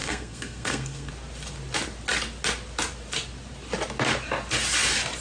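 A tarot deck being shuffled by hand: soft, irregular card flicks and snaps. Near the end a card is drawn from the deck and slid onto the table.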